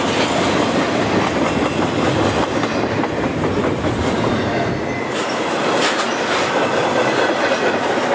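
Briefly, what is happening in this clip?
Double-stack intermodal freight train of loaded well cars rolling past steadily, wheels clattering over the rail joints, with faint thin squeals from the wheels now and then.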